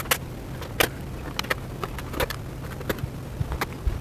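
Light, scattered clicks and taps of toy packaging being handled while an action figure is unboxed, about eight short sharp ones spread irregularly through a few seconds.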